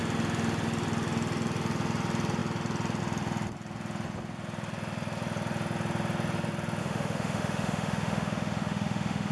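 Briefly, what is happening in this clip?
MTD lawn tractor engine running steadily.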